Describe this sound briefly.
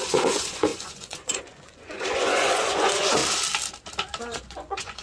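Hens clucking while they peck grain from a tube feeder's pan, with many small beak taps and rustling feed.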